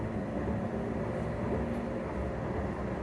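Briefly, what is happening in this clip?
Edinburgh tram (CAF Urbos 3) in motion, heard from inside the passenger saloon: a steady rumble of wheels on rail with a faint even hum.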